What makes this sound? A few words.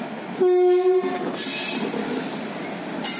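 train horn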